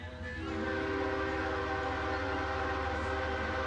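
Diesel locomotive air horn sounding a chord of several tones at once. It comes in about half a second in and is held steady as the train approaches.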